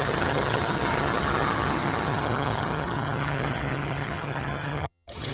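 Steady street traffic noise: engines of cars and motorcycles running, a continuous low rumble. The sound cuts out completely for a moment about five seconds in, then comes back a little quieter.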